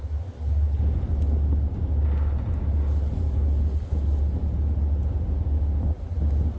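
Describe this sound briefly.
Ship's engine running under way: a loud, steady low rumble.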